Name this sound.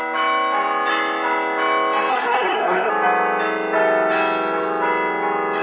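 bell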